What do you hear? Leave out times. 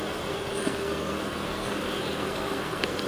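Mercedes-Benz G-Class engine running at low speed.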